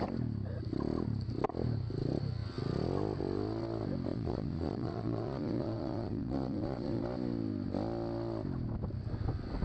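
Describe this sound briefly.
Orion AGB29 125 cc pit bike's four-stroke single engine being ridden, revving up and down over and over.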